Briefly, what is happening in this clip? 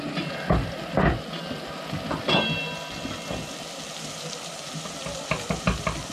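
Food sizzling as it fries in a pan.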